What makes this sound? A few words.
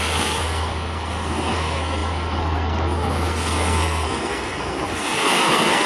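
waves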